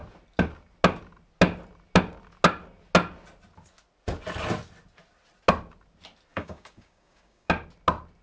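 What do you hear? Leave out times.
Hatchet chopping into a thick wooden slab held upright, hewing its face flat.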